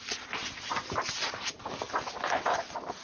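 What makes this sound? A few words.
paper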